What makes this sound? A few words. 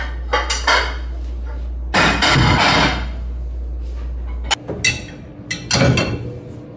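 dishes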